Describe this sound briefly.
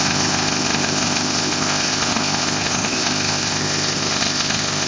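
1981 Roper 22-inch push mower's single-cylinder Briggs & Stratton vertical-pull engine running steadily while the mower is pushed across the lawn cutting grass.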